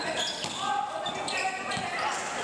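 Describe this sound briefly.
Live basketball game sound in a large gym: the ball bouncing on the court under voices of players and spectators shouting.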